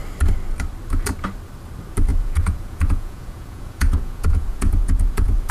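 Computer keyboard keys being typed one by one, entering a password: single clicks in short irregular runs, with brief pauses between runs.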